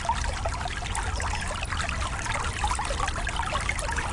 Court-St.-Étienne, Belgique - A river
A small river, called "Le Ry d'Hez".